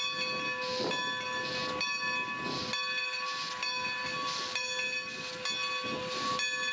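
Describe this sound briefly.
Steam locomotive Great Western No. 90 hissing steam, with gusts of wind buffeting the microphone.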